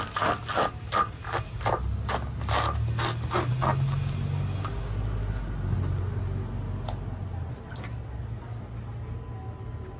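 Regag dough being smeared by hand across a hot round griddle, rubbing and scraping in rhythmic strokes about three a second. The strokes stop about three and a half seconds in, leaving a low steady rumble.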